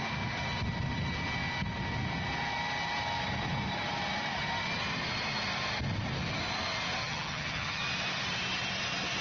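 Two jet dragsters' turbojet engines running at the starting line with their afterburners lit: a loud, steady jet noise with high whining tones that rise slowly in pitch.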